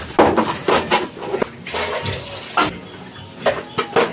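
Kitchenware clattering: a handful of sharp knocks and clinks at uneven intervals, the loudest about half a second in.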